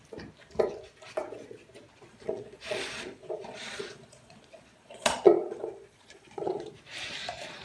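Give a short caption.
A Doberman eating raw food from a stainless steel bowl: irregular wet chewing, crunching and lapping, with its teeth and muzzle knocking against the metal bowl.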